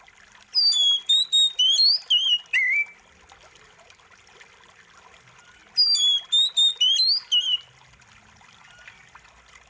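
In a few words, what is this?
magpie-robin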